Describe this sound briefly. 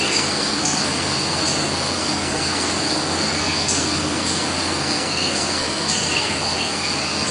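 Evening insect chorus.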